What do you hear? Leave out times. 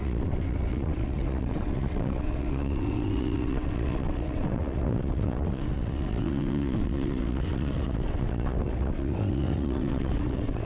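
Aprilia adventure motorcycle's engine running under way on a dirt trail.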